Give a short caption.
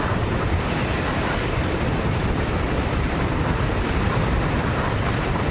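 Steady rush of wind on the microphone from a Honda VTR250 motorcycle cruising at about 110–115 km/h, with the V-twin engine and tyre and road noise under it.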